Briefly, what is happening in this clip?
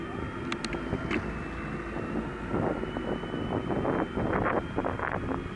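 Bicycle riding on asphalt: a steady rumble and whine from the knobby tyre rolling, with wind on the microphone.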